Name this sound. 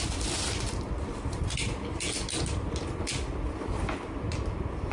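plastic bag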